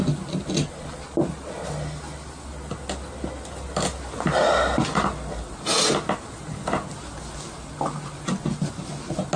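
Small metal clicks, taps and short scrapes of hex keys and a small screwdriver working the screws and parts of a Brocock Concept Elite air rifle's action. The loudest knock comes about five and a half seconds in, with a quick run of clicks near the end.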